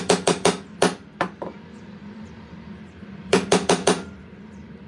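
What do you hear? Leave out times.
Claw hammer tapping a small punch tool held against denim pieces on a cutting mat.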